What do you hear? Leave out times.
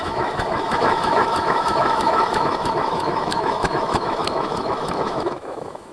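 A motor running steadily with a whine, growing slightly louder.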